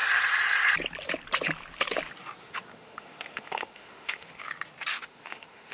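A rush of running water for about a second and a half, cutting off sharply, then scattered light clicks and rustles of small things being handled.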